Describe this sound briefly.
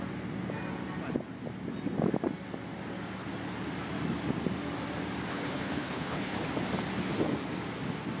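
Steady drone of a sightseeing boat's engine under way.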